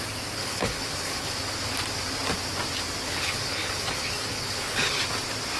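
A rope-lashed wooden pole ladder knocks sharply against a tree trunk once about a second in, then gives a few lighter knocks and rustles as it is settled. A steady high insect chorus runs underneath.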